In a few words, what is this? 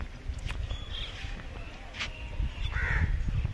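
crow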